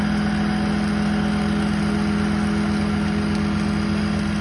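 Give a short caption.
Walker MTGHS riding mower's Kohler engine running steadily at mowing speed, with the cutting deck and grass-handling system picking up leaves and grass.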